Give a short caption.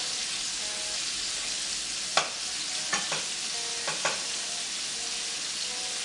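Chicken deep-frying in a pot of hot oil, a steady sizzle.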